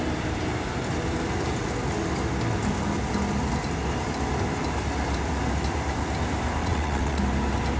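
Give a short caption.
Combine harvester running while harvesting soybeans.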